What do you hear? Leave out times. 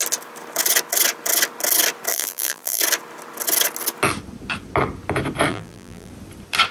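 Kitchen food-prep handling.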